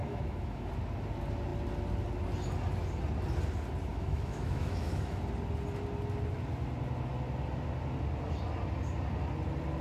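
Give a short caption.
Irisbus Crealis Neo 12 city bus under way, heard from inside the passenger cabin: a steady engine and road rumble with whining tones that slowly rise and fall with speed, and scattered clicks and rattles.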